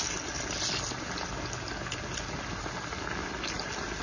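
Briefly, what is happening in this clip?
Battered bananas deep-frying in a pan of hot oil: a steady bubbling sizzle.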